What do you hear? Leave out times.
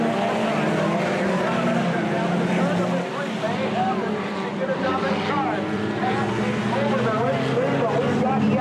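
Several four-cylinder sport compact race cars running in a pack on a dirt oval. Their engines rise and fall in pitch, overlapping, as they rev through the corners and down the straights.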